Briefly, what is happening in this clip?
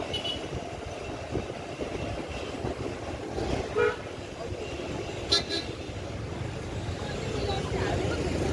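City street traffic heard from a moving motorbike: short vehicle-horn toots come several times over a steady rumble of engines.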